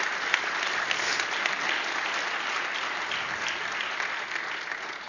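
Audience applauding, a dense patter of many hands clapping, fading out near the end.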